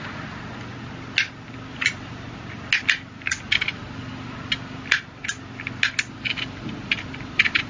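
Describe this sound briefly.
Handheld Motex embossing label maker clicking: the character wheel ratcheting round to each letter and the grip snapping shut as letters are pressed into the tape. The clicks come irregularly.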